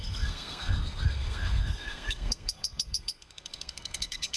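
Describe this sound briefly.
Lovebird giving a long, rapid chattering trill (ngekek).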